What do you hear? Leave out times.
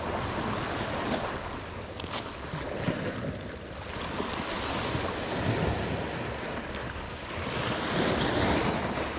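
Sea surf washing against a rocky shore.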